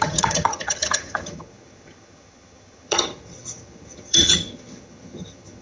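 Sculpting tools handled on a work table: a quick run of light clicking taps for about two seconds, then quiet, then one sharp clink a little after halfway as a tool is set down.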